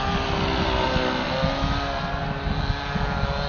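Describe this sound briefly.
Nitro glow engine of a Nexstar Select RC trainer plane in flight, heard from the ground. Its note shifts up and down in pitch as the plane flies. A low, uneven rumbling noise runs underneath.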